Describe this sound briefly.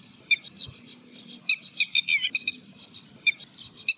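Red-wattled lapwing calling over and over.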